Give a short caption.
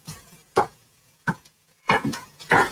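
Wooden spoon knocking and scraping against a pan as food is stirred.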